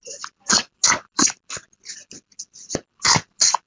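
Stiff cardboard oracle cards being handled: short crisp snaps, in two groups of three, with near silence between.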